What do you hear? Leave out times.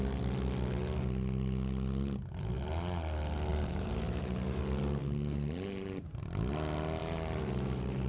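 Compact demolition derby car's engine revving up and down over and over, each rev rising and falling in pitch.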